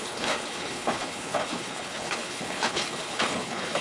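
Flat paintbrush pouncing paint onto a glass wine glass: faint, short ticks about twice a second.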